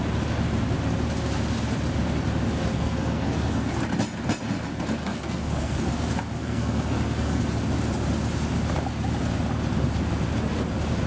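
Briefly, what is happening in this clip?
Heavy demolition excavators running under load while hydraulic concrete shears crush and break concrete, with broken concrete and rubble clattering down: a continuous, loud mechanical din.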